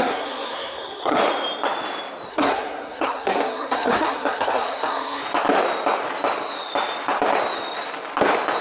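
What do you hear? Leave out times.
Fireworks display: a rapid, continuous run of bangs and crackling, with repeated high whistles falling in pitch through the first two-thirds.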